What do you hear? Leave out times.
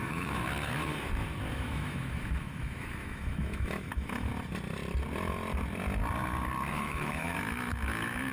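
Motocross dirt bike engine revving up and down as it is ridden round a dirt track, heard from the bike itself, with wind rumbling on the microphone.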